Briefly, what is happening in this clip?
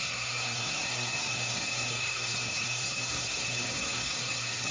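Breton NC300K26 CNC stone contouring machine running as its spindle head traverses along the bridge: a steady mechanical hum, with a higher drive whine that comes and goes several times.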